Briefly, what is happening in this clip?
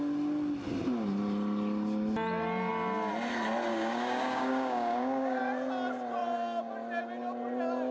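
BMW 3 Series rally car's engine revving hard, its note rising and falling as it accelerates, shifts and lifts through a sequence of passes. The sound breaks off and picks up again abruptly several times.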